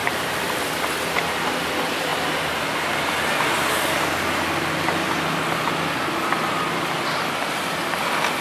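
Steady street traffic noise with an engine hum that swells in the middle. Light, irregular knife taps on a wooden chopping board come through as meat is sliced.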